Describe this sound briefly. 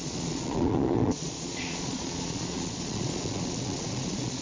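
Steady hiss over a low mechanical hum from paint-shop air machinery running.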